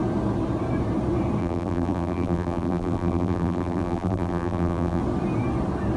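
Steady cabin noise of an airliner in flight, heard from inside the passenger cabin: an even, low drone of engines and rushing air.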